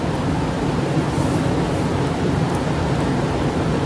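Steady rushing background noise with a low hum underneath, even throughout, with no speech.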